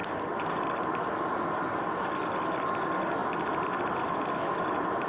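Glass-floored lift car of the Sky Tower running down its shaft, heard from inside the car: a steady rushing noise with a thin, steady whine and a few faint clicks.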